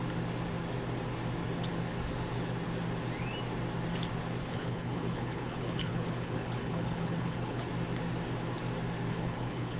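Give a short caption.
A person chewing food close to the microphone, with scattered small wet mouth clicks, over a steady low electrical hum.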